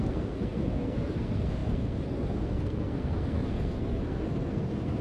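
Steady rushing of wind and water past a boat under way at sea.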